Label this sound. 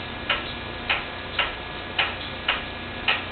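ticking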